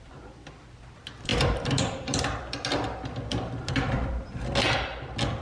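Irregular metallic clicks and scraping of a hand tool turning the chain-tension nut on the threaded rod of a chain-drive garage door opener's trolley, starting about a second in: tightening the chain to take out its sag.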